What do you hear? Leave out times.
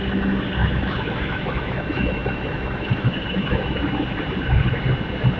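Steady industrial noise of an induction furnace bay during a molten copper pour.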